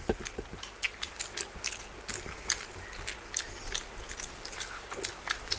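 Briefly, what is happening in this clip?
Close-up chewing and wet lip-smacking of two people eating fried rice and curry by hand, a dense run of irregular mouth clicks with no pauses.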